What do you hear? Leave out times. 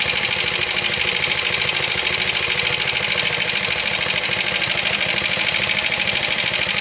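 Suffolk Iron Foundry 75G14 four-stroke side-valve single-cylinder engine on a Suffolk Colt cylinder lawnmower, running steadily at an even speed.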